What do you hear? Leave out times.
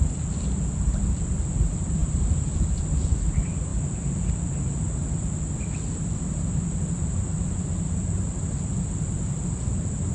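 Steady, high-pitched insect chorus, one unbroken drone, with a few faint short chirps now and then.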